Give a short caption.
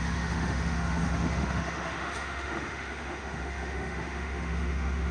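1991 Dodge D350's straight-piped Cummins turbodiesel idling steadily.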